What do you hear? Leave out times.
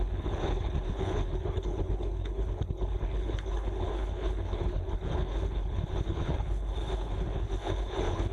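Steady wind rush over the microphone of a road bike ridden at racing speed, mixed with continuous tyre noise on the asphalt.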